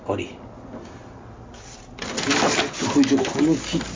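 Hands handling small parts and wiring: a short clatter and a click at the start, then a busy stretch of rustling and rummaging from about two seconds in, under a man's low muttering.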